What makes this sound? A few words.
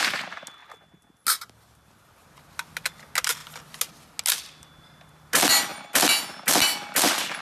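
rifle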